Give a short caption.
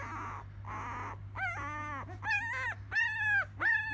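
Twelve-day-old Labrador Retriever puppy crying in short, high, arching whimpers.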